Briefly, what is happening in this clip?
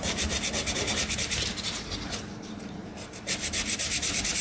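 Hand nail file rasping across a cured gel nail in rapid back-and-forth strokes, in four runs with short pauses between them: the nail is being filed at a bevel to shape a ballerina tip.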